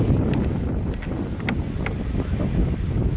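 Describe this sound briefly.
Wind buffeting the microphone as a steady low rumble.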